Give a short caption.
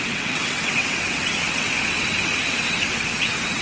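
Steady hiss of rain outdoors.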